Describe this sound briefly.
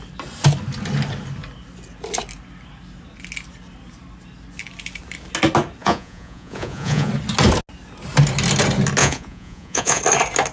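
Metal key rings and keychain parts clinking and tapping as they are taken from plastic storage drawers and set down on a table, mixed with the clack of the plastic drawers: a string of separate sharp clicks and short clatters.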